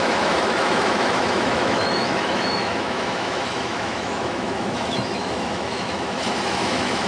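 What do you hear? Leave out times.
Ocean surf breaking and washing up on the beach.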